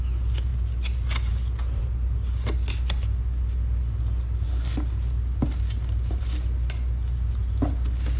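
Light rustles, taps and clicks of hands in rubber gloves handling a paper card and the ribbon on a cardboard gift box, over a steady low hum.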